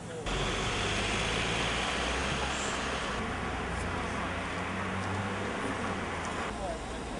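Steady street noise with the low rumble of a running vehicle, starting abruptly about half a second in and cutting off about a second before the end.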